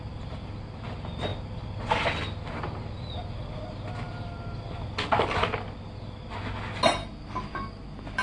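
Scattered knocks and clatters of objects being handled on a concrete floor, ending in a cluster of ringing metal clinks from hand tools such as wrenches and sockets. Insects chirr faintly behind.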